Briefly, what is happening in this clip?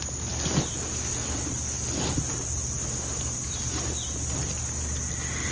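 A steady, high-pitched insect drone, with faint, scattered crackles and snaps as Komodo dragons tug at a wild boar carcass in dry leaf litter.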